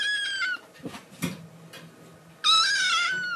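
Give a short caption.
Kitten meowing.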